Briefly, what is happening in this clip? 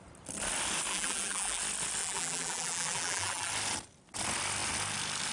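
Reciprocating saw (Sawzall) cutting through a car's laminated windshield glass.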